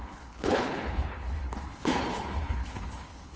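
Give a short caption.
Tennis rally on an indoor court.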